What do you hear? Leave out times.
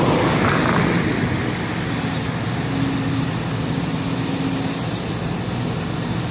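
Steady running of a Kobelco SK140 hydraulic excavator's diesel engine under load as its bucket pushes against a dump truck mired in mud.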